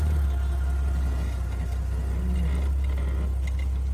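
Jeep Grand Cherokee WJ's engine running steadily at low revs while the lifted SUV crawls slowly over a large boulder, a loud low drone.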